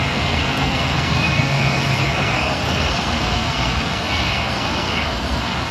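Steady outdoor background noise with a low hum and a few faint high tones.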